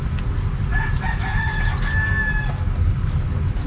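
A rooster crowing once: a single drawn-out call that starts about a second in and holds for nearly two seconds, over a low background rumble.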